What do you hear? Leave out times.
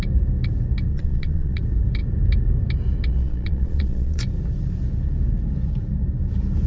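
Car driving, heard from inside the cabin: a steady low rumble of engine and road noise.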